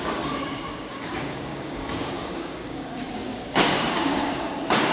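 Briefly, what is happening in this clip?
Badminton rackets striking the shuttlecock in a rally.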